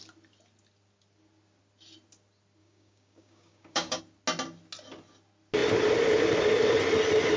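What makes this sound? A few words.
blender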